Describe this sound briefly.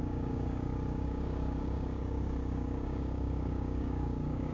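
Honda ATV engine running steadily as the machine rides along a dirt trail.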